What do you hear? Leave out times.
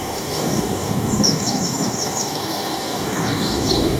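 Several wild birds singing and chirping, in short trills and phrases, over a steady low background rumble.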